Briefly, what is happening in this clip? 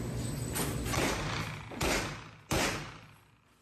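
Hi-Point 995 9mm carbine firing.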